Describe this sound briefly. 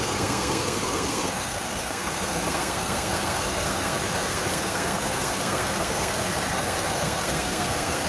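Steady rushing of a small waterfall into a stream pool, an even hiss that never breaks.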